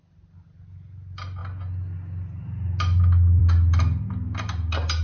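Metal clinking and rattling as a steel brake master-cylinder bracket and its hardware are handled and fitted against a Jeep's frame rail, in a run of sharp clicks. Under it a low hum swells, loudest about two and a half seconds in.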